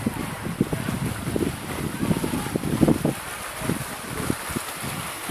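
Wind buffeting the camera's microphone in uneven gusts, with a steady hiss underneath; the gusts ease off in the middle and pick up again near the end.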